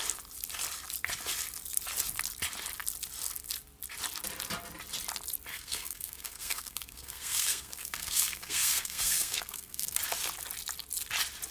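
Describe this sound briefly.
Wet, dyed gym chalk crushed and kneaded by hand in a plastic bowl: a dense, gritty crunching and squishing of damp chalk chunks and thick paste, one irregular crackle after another without a break.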